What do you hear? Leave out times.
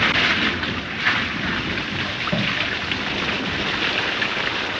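Heavy rain pouring steadily, with water falling down a wall and splashing.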